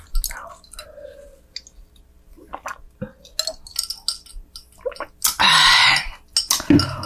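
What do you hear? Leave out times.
Close-miked mouth sounds of someone finishing eating: soft chewing and small lip smacks and clicks.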